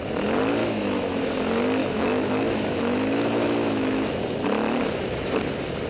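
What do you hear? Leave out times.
KTM 530 dirt bike's single-cylinder four-stroke engine under way, revving up and falling back again and again as the throttle is worked through the gears.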